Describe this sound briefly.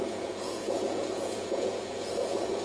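A small robot trolley running along an overhead rail.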